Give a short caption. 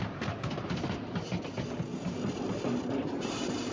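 Ride-on miniature railroad train rolling along its track, heard from aboard: a steady running noise.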